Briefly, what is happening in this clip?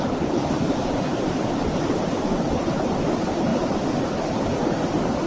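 Steady rushing of a mountain river, even and unbroken.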